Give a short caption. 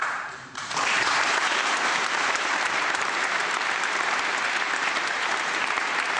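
Audience applauding.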